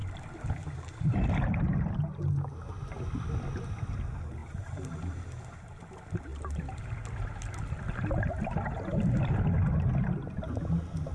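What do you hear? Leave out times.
Scuba diver's exhaled bubbles from the regulator, heard underwater.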